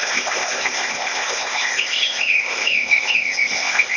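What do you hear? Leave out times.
Nature ambience.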